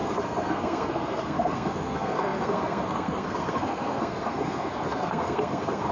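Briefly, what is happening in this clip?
A winter brook's water flowing under ice, running steadily without a break.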